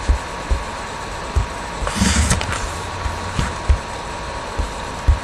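Irregular soft low thumps and a brief rustle about two seconds in, over a steady background hiss with a faint steady tone.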